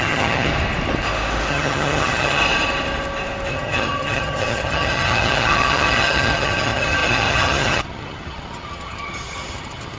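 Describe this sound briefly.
EMD SW8 switcher locomotive and its train passing close, the diesel engine running and the cars rolling over the bridge.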